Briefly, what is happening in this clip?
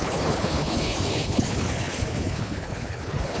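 Small sea waves breaking and washing up a sandy beach in a steady, continuous surf noise, with wind buffeting the microphone.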